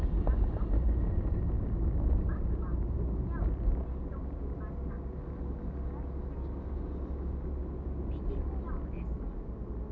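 Car driving, heard from inside the cabin: a steady low rumble of engine and tyres on the road, louder for the first few seconds and then easing off.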